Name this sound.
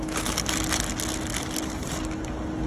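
plastic bag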